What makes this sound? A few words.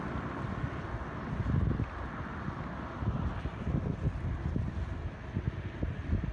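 wind noise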